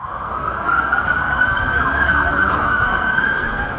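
Emergency vehicle siren: a wail that rises and levels off, crossed by quick up-and-down sweeps, over a low city rumble.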